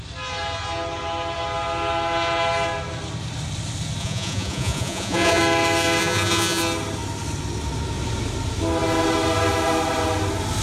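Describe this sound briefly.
Locomotive air horn, several tones sounding together as a chord, blown in a series of about five blasts.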